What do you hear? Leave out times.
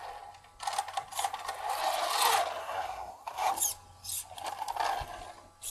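Brushless electric motor of a Traxxas Slash 4x4 VXL radio-controlled truck whining in repeated short bursts of throttle, the pitch rising with each burst, with tyres scrabbling on dirt.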